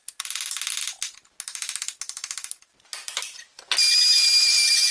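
Three short stretches of rapid metallic clicking, then about four seconds in a belt file sander starts up on the car's floor pan with a steady hiss and a high whine.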